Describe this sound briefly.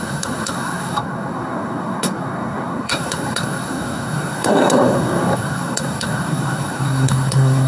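Carver Cascade 2 gas water heater's spark ignition clicking in irregular runs over a low steady hum.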